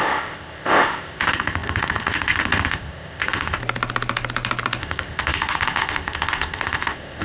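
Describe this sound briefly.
Leaven K620 mechanical keyboard, with lubed and filmed KTT Wine Red linear switches, PBT Cherry-profile keycaps and tape and foam mods, being typed on in bursts of fast keystrokes.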